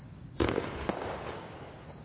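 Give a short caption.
16-shot firework cake firing crossette shots.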